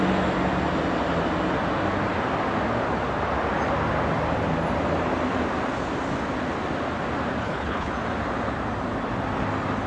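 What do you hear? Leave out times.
Loaded freight train of hopper wagons hauled by a Class 66 diesel locomotive rolling away, a steady rumble of wheels with a low engine hum.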